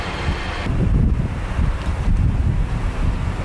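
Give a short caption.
Indistinct voices over an NS Koploper electric multiple unit running into a station platform.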